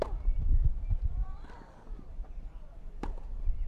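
Tennis ball struck twice by a racket during a rally on a grass court, two sharp pops about three seconds apart. A fainter, brief voice sound comes between them, over a low steady rumble.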